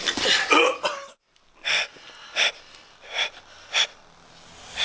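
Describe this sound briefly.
Men gasping and grunting as they struggle.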